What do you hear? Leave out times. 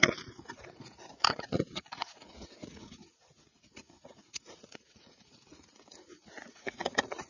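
New floor carpet being pushed and tucked by hand under a truck's dashboard: irregular rustling with scattered knocks and clicks.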